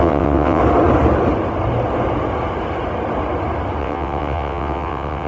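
Running noise of a subway train in a tunnel, heard from inside the front car: a steady rumble of wheels on rails. It is loudest at first and gradually quietens from about one and a half seconds in as the train slows for the next station.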